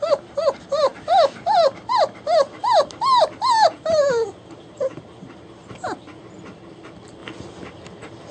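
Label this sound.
puppy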